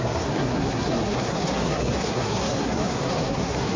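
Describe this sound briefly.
Steady rushing wash of water, mixed with wind noise, from large container ships passing close and pushing bow waves.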